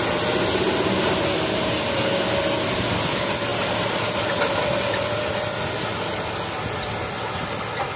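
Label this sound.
tractor engine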